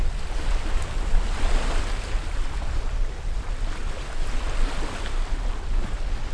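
Wind buffeting the microphone: a heavy, fluctuating low rumble with a rushing noise that swells and fades a few times.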